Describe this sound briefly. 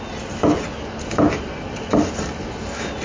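A large knife chopping pork on a wooden cutting board.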